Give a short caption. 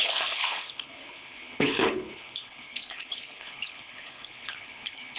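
Hands working a soft pale lump in a bowl of water.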